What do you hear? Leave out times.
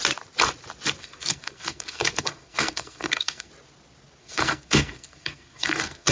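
Hands poking and pressing slime, making crackly clicks and pops.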